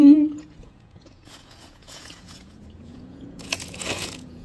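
Crackers crunching as they are bitten and chewed, in a few crisp bursts, the loudest near the end. It opens with a short vocal sound.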